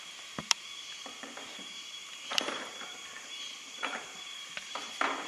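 Wooden beehive boards being handled and set down on a wooden bench: a sharp knock under a second in, then a few duller knocks and scrapes of wood on wood.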